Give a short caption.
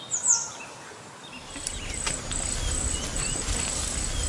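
Outdoor nature ambience.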